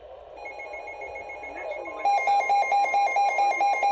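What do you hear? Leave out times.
NOAA weather radio receiver sounding a Severe Thunderstorm Warning alert. Brief on-off bursts of EAS data tones come through first.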